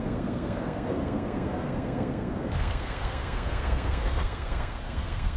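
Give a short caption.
Outboard-powered center-console boats running at speed, with a steady rushing hiss of water, spray and waves.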